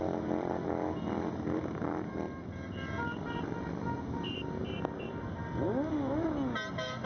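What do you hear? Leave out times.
A long procession of motorcycles riding past, engines running continuously, with riders sounding their horns in short toots several times through the passage.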